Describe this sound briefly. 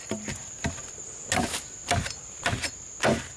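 Wood being chopped.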